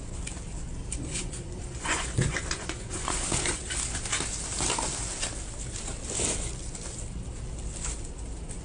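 Bubble-wrap and plastic packaging being cut open and pulled off by hand, crinkling and rustling with scattered sharp clicks and one louder snap about two seconds in. The item is double-wrapped, clear bubble wrap over black bubble wrap.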